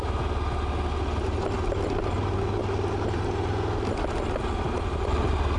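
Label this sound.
motorcycle engine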